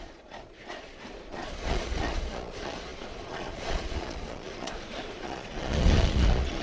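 Riding a bicycle on a paved path: wind on the GoPro microphone with tyre and bike noise, growing louder about five and a half seconds in. Near the end the sound cuts out for an instant, then louder wind and surf noise comes in.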